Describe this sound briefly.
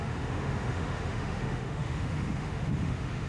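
Hydrema 912ES rail dumper's diesel engine.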